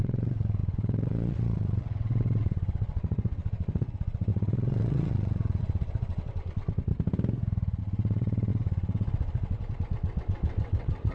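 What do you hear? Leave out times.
Royal Enfield Bullet single-cylinder engine breathing through an aftermarket Swagman silencer packed with a perforated tube and ceramic wool.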